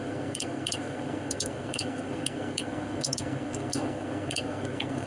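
Irregular clicking of a computer mouse and keyboard: a dozen or more sharp clicks, some in quick pairs, over a faint steady hum.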